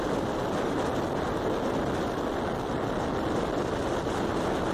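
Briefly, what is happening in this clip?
Steady rushing wind and road noise from a vehicle travelling at speed along a city avenue, an even roar with no distinct events.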